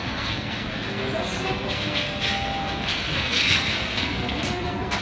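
Department-store escalator running, a steady mechanical noise of the moving steps, with two sharp clicks near the end.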